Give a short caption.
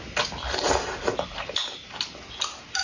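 Close-up slurping of spicy soup noodles and wet chewing, with many short smacks and clicks and a few longer, louder slurps.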